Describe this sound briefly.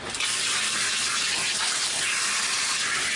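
Water spraying steadily from a handheld shower sprayer onto a soapy wet cat and the bathtub, rinsing out the lather.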